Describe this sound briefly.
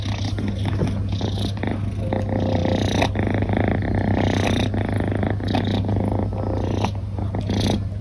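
Cat purring faintly and steadily while being scratched on the head and under the chin, with a few soft rustles and knocks of handling.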